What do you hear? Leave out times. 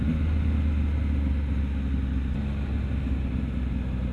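Triumph Trident 660's three-cylinder engine running through an aftermarket Orion exhaust at road speed. Its note climbs and falls in pitch, with several brief dips.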